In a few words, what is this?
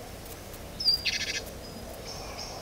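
great tit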